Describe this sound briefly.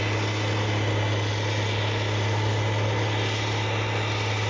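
Crawler crane's diesel engine running steadily as the crane travels on its tracks: a constant low drone.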